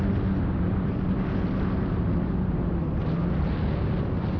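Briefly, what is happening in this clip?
Snowmobile engines revving.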